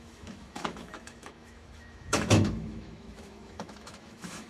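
Knocks and clanks from a Ferris wheel's open metal gondola as it is boarded. There are light clicks at first, then one loud heavy thump about halfway through, over a faint steady low hum.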